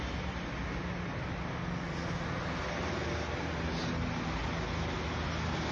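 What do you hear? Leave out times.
Steady rumble of street traffic, an even noise of passing motor vehicles with no sharp events.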